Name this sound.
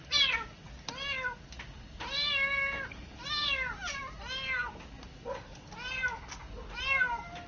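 cat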